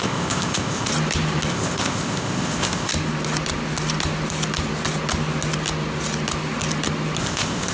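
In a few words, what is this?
trading cards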